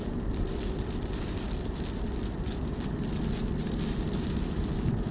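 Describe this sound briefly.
Steady in-cabin drive noise of a 2018 Ford Mustang GT at highway speed: a low, even engine drone from its 5.0 L V8 under tyre hiss on the wet road, with light rain on the windshield.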